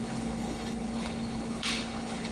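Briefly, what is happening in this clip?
Laptop top-case retaining clips snapping loose as the keyboard deck is pried up from the base.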